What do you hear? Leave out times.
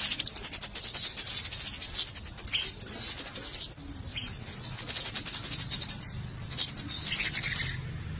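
Recorded lure call of cit kemade songbirds.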